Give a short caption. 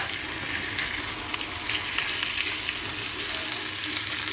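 Watermelon rind chunks and onion sizzling as they sauté in a stainless steel frying pan, stirred with a silicone spatula.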